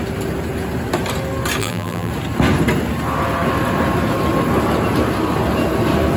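Circular sawmill running steadily, with several sharp knocks of wood and machinery, the loudest about two and a half seconds in.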